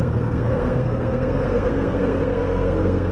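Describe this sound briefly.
Benelli motorcycle engine running steadily while riding at road speed.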